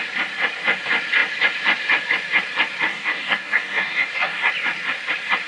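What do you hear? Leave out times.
Steam locomotive working hard as it pulls away with a train of coaches: a regular chuff of exhaust beats over a steady hiss of steam from the cylinder drain cocks.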